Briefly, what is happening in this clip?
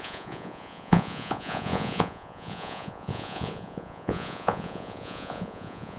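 Wallpaper being rubbed and pressed flat by hand onto a wooden bookcase back panel, with scraping swishes and several sharp knocks.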